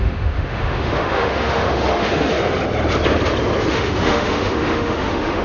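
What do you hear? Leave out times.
CV-22B Osprey tiltrotor flying past low in aircraft mode, its two turboshaft engines and large proprotors making a loud rushing engine and rotor noise.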